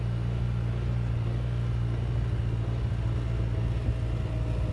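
Quad bike (ATV) engine running steadily while under way, a low even note that holds its pitch, with one small knock about four seconds in.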